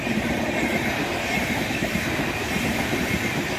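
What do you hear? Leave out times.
Passenger train of LHB coaches hauled by a WAP7 electric locomotive running past at speed, wheels clattering over the rail joints in a loud, steady rumble.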